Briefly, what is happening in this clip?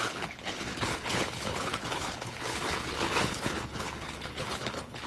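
Clear plastic bag crinkling faintly and irregularly as sticky turquoise slime is stretched and pulled out of it by hand.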